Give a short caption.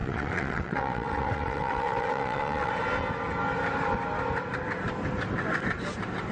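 Passenger coach running at speed, heard from its open doorway: a steady rumble and clatter of wheels on rail joints.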